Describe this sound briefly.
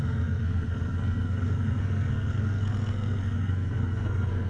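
Motorcycle engine running steadily at cruising speed, heard from the bike's own mounted camera with road and wind noise.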